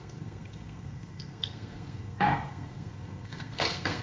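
Ceramic saucer and dishes knocking and clinking against a granite countertop: a sharp click at the start, a louder knock with a short ring about two and a half seconds in, and a few quick clinks near the end.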